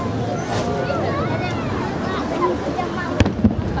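Crowd of spectators chattering, with two sharp firework bangs in quick succession near the end.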